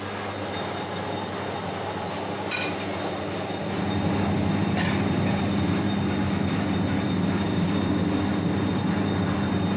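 High mast winch gearbox and its drive running under a load test with hanging concrete weights: a steady machine hum that grows louder about four seconds in, with a single sharp click near three seconds.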